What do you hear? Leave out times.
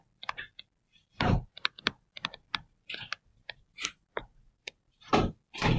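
Light irregular clicks and taps of a stylus on a touchscreen while handwriting numbers.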